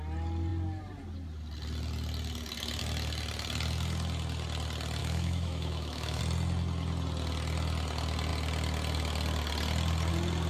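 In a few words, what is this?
tractor engine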